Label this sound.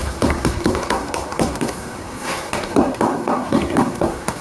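trowel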